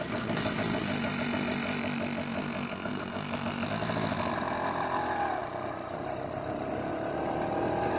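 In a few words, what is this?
motorized bicycle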